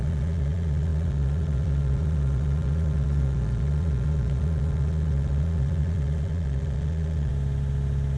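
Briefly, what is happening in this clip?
Kubota KX057-5 mini excavator's four-cylinder diesel engine running steadily, with a few sharp knocks.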